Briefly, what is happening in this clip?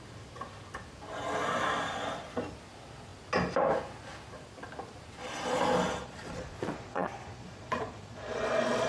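Marking out mortises on African mahogany boards: a metal square is set down on the wood again and again with sharp clacks.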